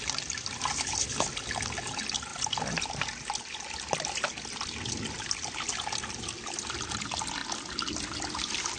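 Shallow creek water trickling over rocks, with a toothbrush scrubbing a quartz crystal in the water and light scratching ticks throughout.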